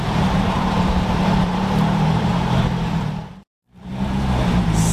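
Porsche 911 GT3 RS's naturally aspirated flat-six running at a steady low speed, loud and even. The sound fades out to a moment of silence about three and a half seconds in, then the engine note comes back.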